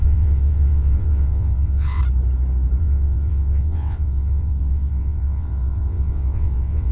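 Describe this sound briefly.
A steady low rumble.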